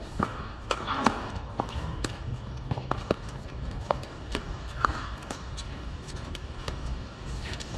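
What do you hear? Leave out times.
Pickleball paddles hitting a plastic pickleball in rallies.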